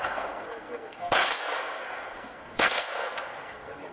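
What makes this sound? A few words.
pistol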